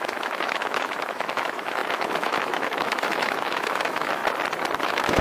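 Car driving with steady rushing road and wind noise, wind buffeting a 360 camera's microphone, and a low thump about four and a half seconds in.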